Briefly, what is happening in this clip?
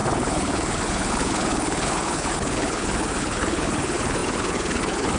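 Helicopter running on the ground with its rotor turning: a loud, steady rush of turbine and rotor noise.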